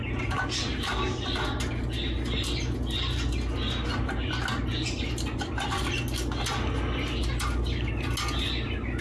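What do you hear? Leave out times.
Goffin's cockatoo pecking and prying at aluminium soda cans: irregular clicks, taps and clinks of beak on metal, with the cans knocking together, and a few short chirps in between.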